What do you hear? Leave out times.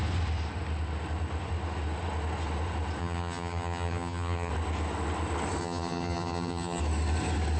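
Maryland Midland freight train's EMD diesel locomotives rumbling steadily under way.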